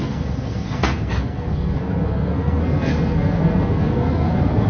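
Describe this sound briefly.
Scania L94UB bus with ZF gearbox driving, heard from inside the saloon: steady engine and drivetrain running.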